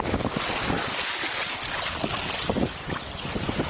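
Wind buffeting the microphone over the rush and splash of choppy water along the hull of a sailing sea kayak moving fast. The noise eases briefly about three seconds in.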